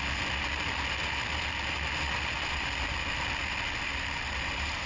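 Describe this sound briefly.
Car driving on an ice track, heard from a camera mounted outside the car.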